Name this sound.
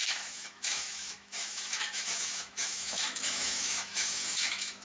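spray paint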